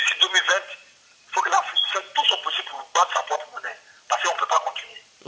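Speech only: a person talking in short phrases with brief pauses, with the thin sound of a telephone line.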